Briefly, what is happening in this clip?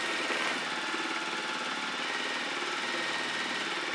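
Juki straight-stitch sewing machine running steadily at high speed, its needle stitching rapidly while fabric is moved by hand for free-motion embroidery.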